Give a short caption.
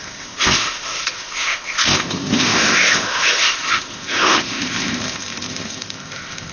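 Dry grass and tinder being crumpled and fluffed by hand: faint crinkling and rustling.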